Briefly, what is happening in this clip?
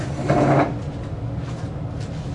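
Steady low room hum.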